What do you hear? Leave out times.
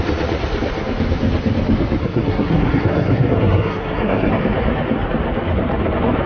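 Helicopter engine and rotor running steadily.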